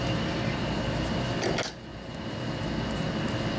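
Steady hum of a dehumidifier running in the background, with one sharp click just before the middle.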